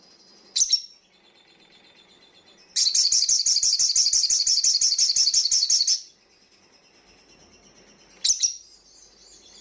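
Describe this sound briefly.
Male olive-backed sunbird singing.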